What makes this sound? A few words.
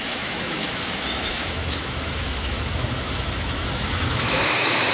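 rain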